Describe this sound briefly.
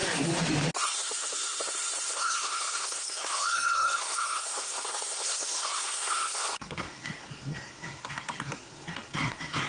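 Handheld electric rotary carving tool grinding into wood with a high squealing whine.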